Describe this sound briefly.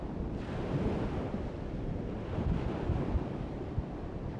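Wind buffeting the microphone over surf washing onto the beach.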